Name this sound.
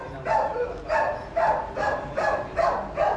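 dog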